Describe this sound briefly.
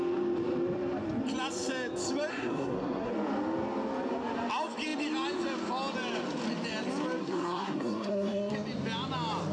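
Several autocross race cars running flat out on a dirt track, their engines revving with many overlapping pitches that rise and fall as they accelerate and lift.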